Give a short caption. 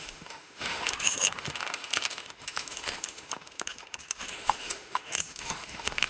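Close handling noise as hands work a hook out of a small panfish with forceps: rustling, crackling and small clicks against the camera.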